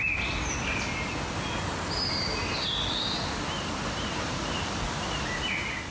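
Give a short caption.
Garden birds chirping and calling in short bursts over a steady low background noise.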